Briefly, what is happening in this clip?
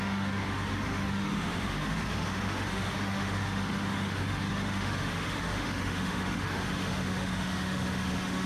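A steady low engine hum with street traffic noise.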